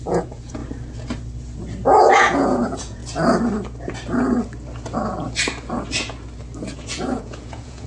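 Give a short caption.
Three-week-old Bordoodle puppies growling and giving short puppy calls as they play, in scattered short bursts.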